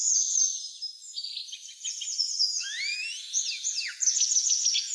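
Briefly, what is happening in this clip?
Small songbirds chirping.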